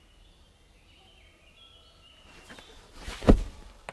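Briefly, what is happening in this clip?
A man bumping and pressing against a wall.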